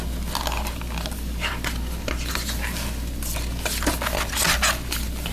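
Pages of a hardcover picture book being handled and turned: scattered soft paper rustles and crinkles, over a steady low hum.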